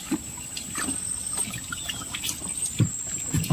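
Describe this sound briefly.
Scattered light knocks and clicks, with a few low thuds, from a baited crab line being hauled by hand into a small boat.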